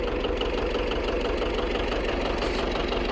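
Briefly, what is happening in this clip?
An engine idling steadily, with an even low pulsing and a steady hum.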